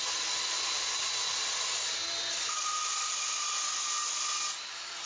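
Cordless drill spinning an abrasive attachment against a steel exhaust header pipe, cleaning the metal ready for welding. A steady grinding whir whose pitch steps up slightly about halfway through, dipping a little near the end.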